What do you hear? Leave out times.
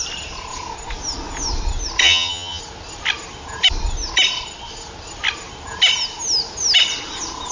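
Birds calling in the bush: sharp chip notes repeated at irregular intervals.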